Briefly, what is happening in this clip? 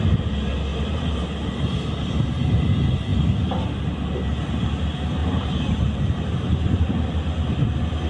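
JCB crawler excavator's diesel engine running steadily under load as it digs sand and swings to load a dump truck.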